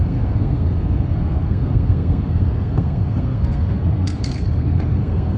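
Steady low room hum, with a few sharp metallic clinks about four seconds in as a metal can of screen-printing ink is set down on a glass-topped work table.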